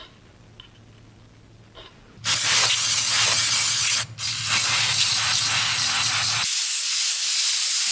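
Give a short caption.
Spray paint hissing as black semi-gloss is sprayed onto refurbished parking-brake brackets. A few faint clicks come first.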